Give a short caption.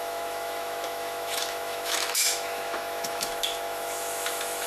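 Pneumatic upholstery staple gun firing in quick runs, driving staples through seat webbing into a wooden chair frame.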